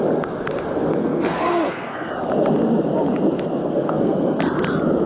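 Swollen, muddy floodwater rushing through river rapids close to the microphone, a dense steady wash with frequent sharp splashing clicks.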